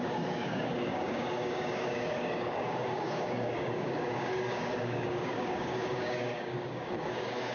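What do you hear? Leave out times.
Double-stack intermodal well cars of a long freight train rolling past, steel wheels clattering on the rails with steady squealing tones.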